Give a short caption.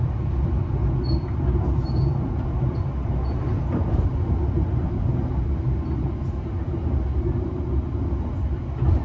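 Steady low rumble of a locomotive-hauled passenger train running along the track, heard from inside an economy coach, with a constant hum and a few light clicks.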